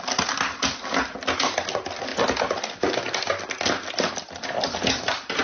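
Rapid crinkling and clicking of plastic packaging being handled as an action figure is worked out of its plastic tray; it stops shortly before the end.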